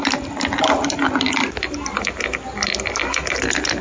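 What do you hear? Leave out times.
Glass marbles rolling down a wooden marble-run chute, a steady rolling rumble with a dense stream of irregular clicks and clacks as they hit the pegs and wooden rails.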